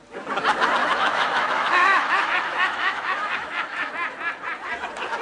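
Studio audience laughing, many voices together, breaking out about half a second in and carrying on, with the two actors' own laughter mixed in.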